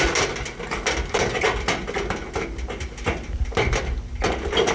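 Scattered light clicks and rustling as hands tuck wiring up under a sheet-metal tombstone bracket and press the bracket back into the light fixture.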